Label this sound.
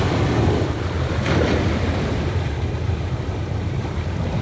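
waves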